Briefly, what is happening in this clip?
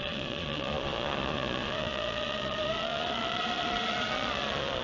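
Radio-controlled model airplane's motor heard from a camera on board.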